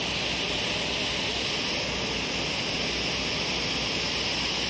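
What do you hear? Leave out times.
Steady noise on the open deck of a moving passenger ferry: the ship's low engine drone mixed with wind and water rushing past.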